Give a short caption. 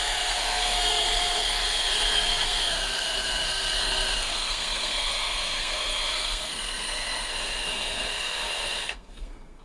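Power drill with a quarter-inch bit drilling a hole into the enclosure's case.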